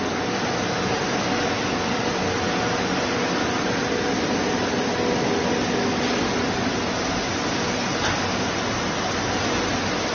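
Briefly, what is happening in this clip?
Steady loud machinery noise of a meat-plant boning room.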